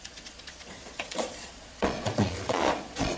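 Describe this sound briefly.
Irregular knocks and clunks as a cordless drill and wooden chair parts are handled and set down on a workbench.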